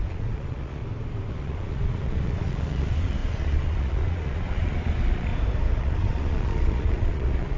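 Steady street traffic noise with a low rumble, without distinct events.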